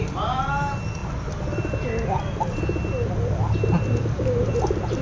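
Several domestic pigeons cooing, the coos overlapping and growing denser from about two seconds in. A short higher call stands out about half a second in.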